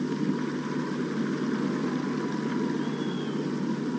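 Low, steady background noise of a large stadium gathering picked up by the podium microphones, with a faint steady high tone.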